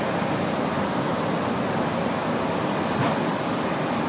Hagenauer Strasse, Wiesbaden, Parkplatz
Früh am Morgen